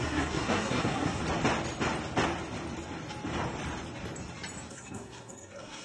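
Scrap rebar cutting machine running, with a steady mechanical din and frequent irregular metallic clanks as steel bar is cut into short pieces. The clanks are heaviest in the first half.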